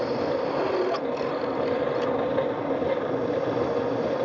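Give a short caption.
A drilling machine runs steadily under load as its twist drill bores a hole through a steel bracket, with cutting oil on the bit.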